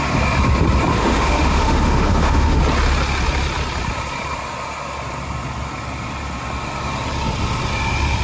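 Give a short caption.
Carrier central air-conditioner outdoor condensing units running: a steady compressor and condenser-fan hum with a thin, steady high tone over it, and several brief rumbles now and then.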